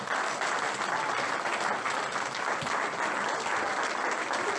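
Audience applauding, many people clapping at once at a steady, loud level.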